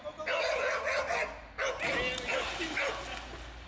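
Dog barking and yipping in excited bursts through the first three seconds, then quieting.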